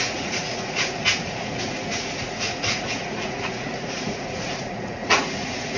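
Steady hiss from the stovetop, where a lidded pot is steaming, with short soft pats and rustles as hands press and turn msemen flatbread on a hot upside-down frying pan. One sharper pat comes about four and a half seconds in.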